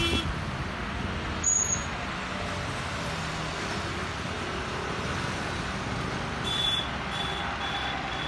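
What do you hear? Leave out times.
Steady city road traffic: motorcycles, scooters, cars and auto-rickshaws passing.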